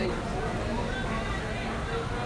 Sao Paulo, entrance market hall